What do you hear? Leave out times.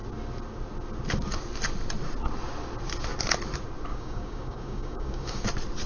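Trading cards and a clear plastic card sleeve being handled: soft rustling and sliding, with a few sharp clicks and scrapes scattered through.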